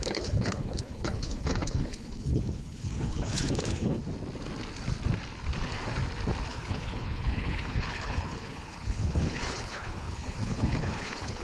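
Wind buffeting the microphone as a mountain bike rides a dirt trail, with tyres rolling over the ground and scattered sharp clicks and rattles from the bike.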